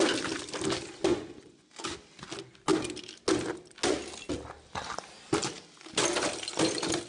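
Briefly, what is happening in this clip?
Ice being broken up and knocked out of a frozen metal pig waterer.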